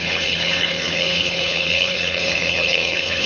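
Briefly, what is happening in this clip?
Challenger 765B tracked tractor's diesel engine running steadily under load while pulling a reversible plough.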